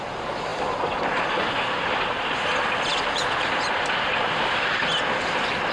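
C58-class steam locomotive hauling passenger coaches past at a distance. The running noise of the train on the rails grows louder from about half a second in, with a scatter of short clicks.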